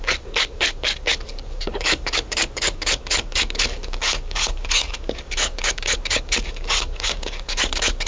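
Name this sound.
nail file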